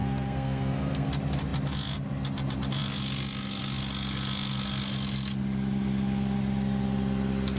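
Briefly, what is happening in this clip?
A DeWalt cordless impact driver hammers at a mud flap bracket bolt.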